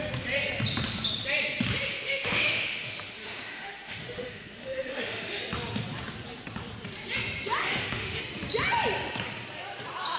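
Basketball being dribbled on a hardwood gym floor and sneakers squeaking as players run and cut, with voices calling around the hall.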